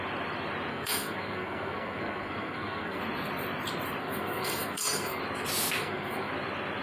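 Metal ladle clinking against a steel cooking pan three times while serving curry: a sharp clink about half a second in, the loudest about four and a half seconds in, and a smaller one a second after that, over a steady background hiss.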